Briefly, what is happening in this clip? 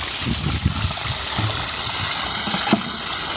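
Water rushing and splashing into a wheelbarrow as dyed sheep's-wool skeins are rinsed in it, with irregular low rumbles.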